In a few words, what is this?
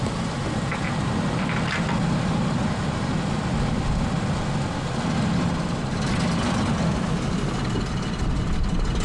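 car engine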